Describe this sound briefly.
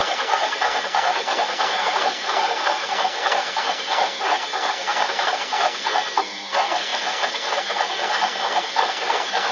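Drill press driven by a washing-machine motor through a belt, boring a 16 mm twist drill through 10 mm steel plate: steady motor running with the grinding rasp of the bit cutting steel and chips breaking off.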